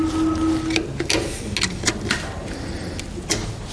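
A few sparse, light metallic clicks and taps as gloved hands work the cotter pin out of the castle nut on a trailer axle's hub.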